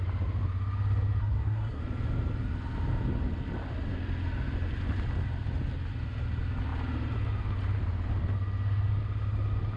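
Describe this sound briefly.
Honda Transalp XL 600V's V-twin engine running at steady, moderate revs while riding, its pitch rising and falling a little with the throttle.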